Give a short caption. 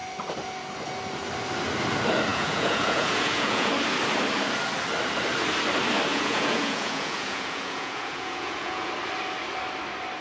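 JR Central 313 series 8000-subseries electric train running past close by.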